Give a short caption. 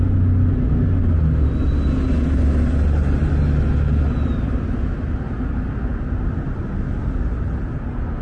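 Downtown street traffic.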